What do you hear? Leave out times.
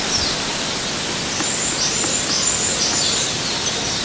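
Small birds chirping now and then over a steady high hiss of outdoor ambience, the calls coming in short high runs.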